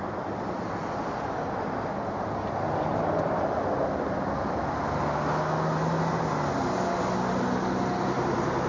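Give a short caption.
Jet airliners on final approach: the steady rumble and roar of a large four-engined jet's engines.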